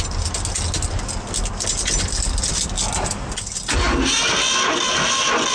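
Keys rattling and clicking at the ignition. About four seconds in, the starter begins cranking the Ford 460 big-block V8 with its spark plugs out, an abrupt, even churn of about four pulses a second, during a wet compression test with oil squirted into one cylinder.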